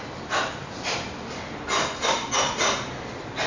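Short, sharp hissing exhalations through the teeth, one with each shadowboxing punch: about eight quick breaths in uneven groups, several close together in the second half.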